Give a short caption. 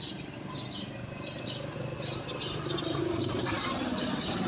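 Airbus A320-216 airliner passing overhead.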